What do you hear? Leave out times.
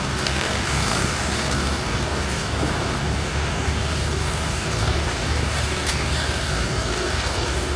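An engine running steadily, a low continuous rumble.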